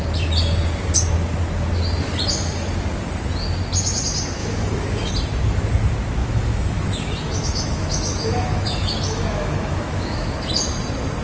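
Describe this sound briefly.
Olive-backed sunbird calling.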